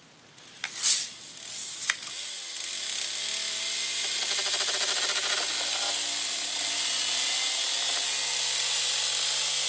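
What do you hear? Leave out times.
Chainsaw cutting through a hard, 300-year-old seasoned oak beam.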